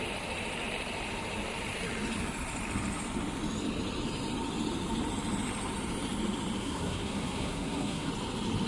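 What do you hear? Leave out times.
Airbus AS350 single-engine helicopter idling on the ground with its main rotor turning: a steady turbine whine under a constant rotor and engine rush.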